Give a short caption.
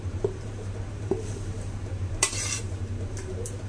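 A steel spoon scraping chopped moringa leaves off a plate into a steel bowl.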